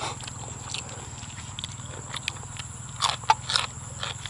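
Close-up eating sounds of a person chewing food by hand: faint mouth clicks, then a few short crunches a little past three seconds in, over a steady low hum.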